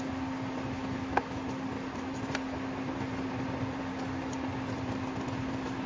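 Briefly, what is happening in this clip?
Steady hum of a fan with one steady tone in it, over which spatulas tap and scrape against a frying pan while folding a tortilla wrap, giving a few sharp clicks.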